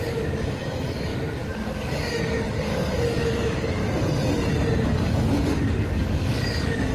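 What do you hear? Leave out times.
Double-stack intermodal freight cars rolling past on steel rails: a steady, loud rumble and rattle of wheels on track, with a few brief high wheel squeals.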